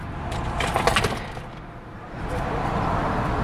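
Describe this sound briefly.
Ice rattling briefly in a paper fast-food cup.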